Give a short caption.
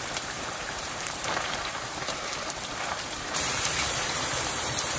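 Shredded-potato pancakes frying in shallow hot oil in a pan: a steady sizzling hiss full of small crackles and pops.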